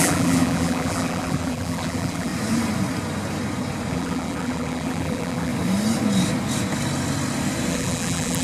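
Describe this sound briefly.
Nissan Patrol 4x4's engine revving up and down over and over as it churns through deep mud, with several short splashing bursts as the spinning tyres throw mud and water.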